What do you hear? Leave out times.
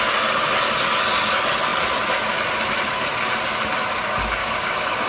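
Raw chicken and pork pieces sizzling in hot oil in an enameled cast-iron Dutch oven as they are stirred with a silicone spatula.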